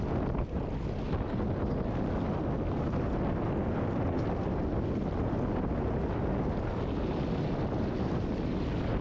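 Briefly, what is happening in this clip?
Wind buffeting the microphone aboard a J24 sailboat sailing upwind, a steady loud rush over the sound of water running along the hull.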